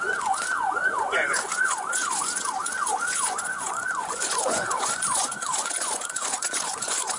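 Police car siren on fast yelp, its pitch sweeping quickly over and over at about three cycles a second, with rustling and clicks from the body camera moving.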